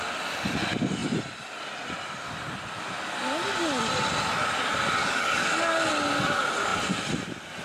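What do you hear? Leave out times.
Steam locomotive running with a steady hiss of steam, growing louder.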